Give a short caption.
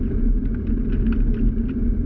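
Scooter riding along a street: a steady, muffled rumble of motor and road vibration, with scattered light rattles and clicks.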